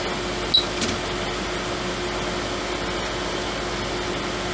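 Rotary encoder on an Agilent E3633A bench power supply's front-panel board clicking through its detents in a quick run at the start and again near the end, with a single click about half a second in. Under it, the power supply's cooling fan runs with a steady hum.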